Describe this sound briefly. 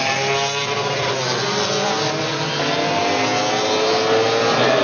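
Several classic motorcycles racing past on a circuit, their engines overlapping and rising and falling in pitch as they accelerate and go by.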